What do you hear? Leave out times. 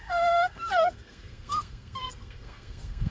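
Puppies whimpering and yipping.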